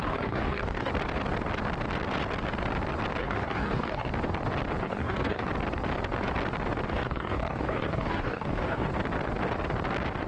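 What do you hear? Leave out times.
Steady rush of airflow buffeting the microphone of the onboard camera on a Talon FPV model plane in flight.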